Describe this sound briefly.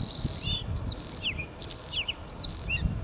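Male bluethroat singing.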